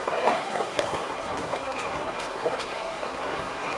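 Footsteps on a paved walkway, a few sharp steps at uneven intervals, over steady outdoor background noise with indistinct distant voices.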